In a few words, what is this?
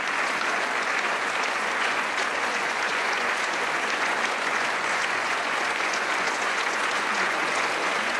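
applause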